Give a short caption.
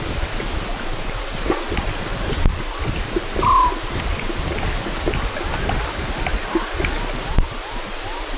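Night bush ambience at a waterhole: many faint small chirps from a frog and insect chorus over steady hiss.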